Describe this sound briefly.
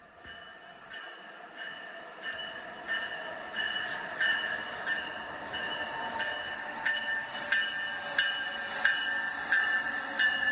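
LEGO toy train running on plastic LEGO track.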